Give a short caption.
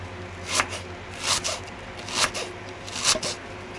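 Kitchen knife slicing a red onion on a wooden cutting board.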